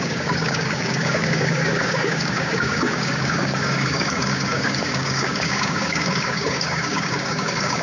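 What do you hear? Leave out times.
Swimming pool water trickling steadily, with a few faint clicks here and there.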